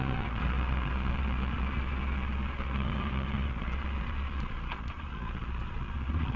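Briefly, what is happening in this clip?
Yamaha XT1200Z Super Ténéré's parallel-twin engine through a LeoVince slip-on exhaust with its dB-killer fitted, pulling uphill.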